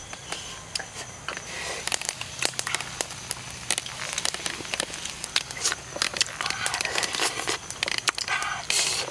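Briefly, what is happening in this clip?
Wood fire and glowing coals crackling, with a steady stream of sharp pops and snaps.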